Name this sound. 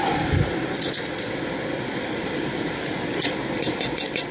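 camping stove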